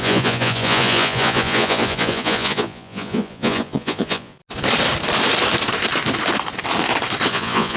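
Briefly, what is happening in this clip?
Packaging being opened by hand: a plastic courier mailer and bubble wrap crinkling and tearing as they are handled and slit with a snap-off box cutter, with scattered sharp clicks.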